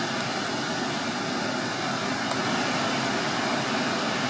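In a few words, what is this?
rushing water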